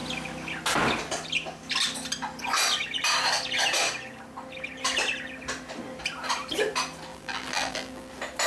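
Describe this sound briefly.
Pet budgerigar chattering in its wire cage: a run of quick, sharp chirps and clicks.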